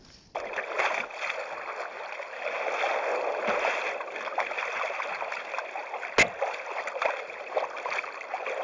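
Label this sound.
water splashing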